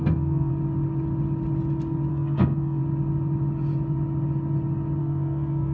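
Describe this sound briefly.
Cabin noise inside an Airbus A320-214 taxiing, heard from a seat over the wing: its CFM56-5B engines run at low taxi thrust as a steady hum with several held tones.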